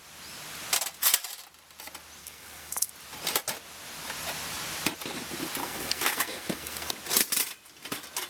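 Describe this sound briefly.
Stainless steel parts of a Montbell Compact Fire Pit clinking, rattling and tapping against each other and against a metal can as the fire pit is emptied of ash and folded up. The clinks come irregularly.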